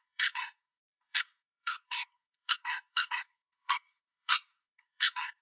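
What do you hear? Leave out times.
Toy mouse squeaking.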